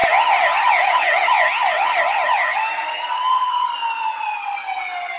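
A siren giving a fast yelping warble, about three sweeps a second. About halfway through it switches to a slow rising-and-falling wail and grows steadily fainter.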